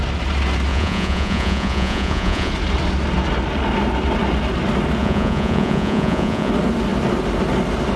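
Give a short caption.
Automatic tunnel car wash heard from inside the car: water spray and wash brushes beating on the windscreen and body over a steady low rumble of the wash machinery.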